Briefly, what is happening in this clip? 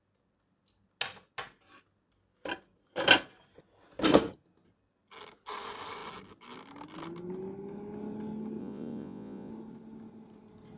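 Metal wire rack clinking against a cake tin and an air fryer basket several times.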